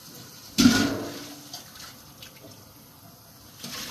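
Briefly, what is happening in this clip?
Kitchen tap running into a stainless steel sink while a large metal tray is rinsed under it, with water splashing off the tray. Now and then there are sharp clanks of metal against the sink.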